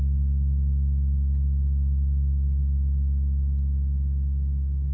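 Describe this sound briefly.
Steady low drone of an airliner's turboprop engines and propellers heard inside the cabin, with several low humming tones held at a fixed pitch.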